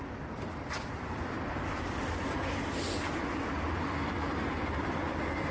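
Road traffic noise from the street below: a steady hum of passing vehicles that slowly grows louder.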